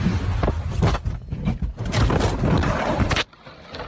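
Car crash: a loud rush of noise broken by several heavy knocks and crunches as the vehicle is thrown about, cutting off abruptly about three and a half seconds in.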